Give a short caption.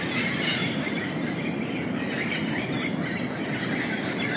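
Rainforest ambience: a steady high-pitched insect drone with many birds calling in short, scattered chirps, over a low steady rushing background.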